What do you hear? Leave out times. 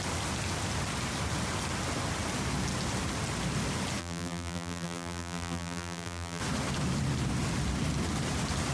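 Heavy rain pouring steadily onto garden beds of wood-chip mulch, plants and grass.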